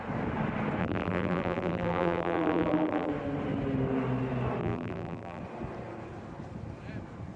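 Formation of Pilatus PC-9/A turboprop trainers flying past, their propeller drone swelling to its loudest about two to three seconds in. The pitch falls steadily as they pass, and the drone then fades.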